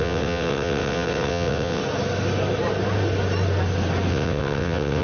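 Vehicle engine idling: a steady, unbroken low hum.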